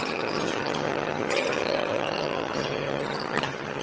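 Live basketball play on a hardwood court: a ball bouncing, with a few sharp knocks, over a steady arena crowd hum.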